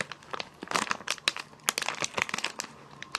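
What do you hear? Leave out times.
Packaging being crinkled by hand.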